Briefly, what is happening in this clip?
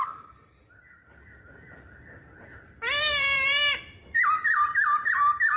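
Caged black-throated laughingthrush (poksay Hongkong) singing loud whistled phrases.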